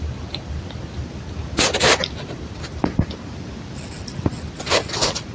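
Baby skunk chewing hard dry food: faint crunching about one and a half seconds in and again near the end, with two sharp cracks in between as it tries to break up the pieces.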